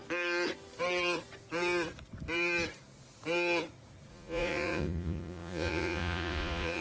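Wildebeest calling in distress while a cheetah holds it by the throat: eight short, loud, moo-like bleats, about one every 0.8 seconds.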